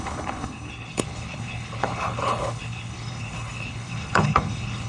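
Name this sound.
air filter cover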